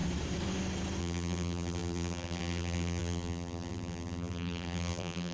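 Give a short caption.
Home-built half-scale tank on the move: its engine and hydraulic drive running with a steady hum while the steel tracks rattle over the rollers.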